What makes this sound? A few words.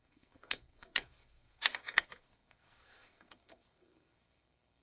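lathe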